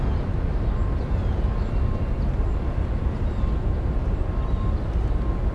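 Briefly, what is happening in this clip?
Outdoor city ambience: a steady low rumble, with faint short high chirps now and then.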